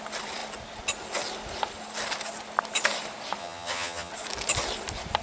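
Crampons biting into firm, crusted snow and ski poles planting as a climber steps up a steep slope: short crunches, two or three a second, in an uneven walking rhythm.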